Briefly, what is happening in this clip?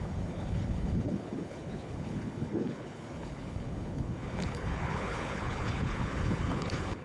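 Wind rushing over the microphone with outdoor noise.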